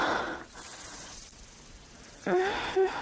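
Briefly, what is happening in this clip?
A person's breathy, wordless vocal sounds.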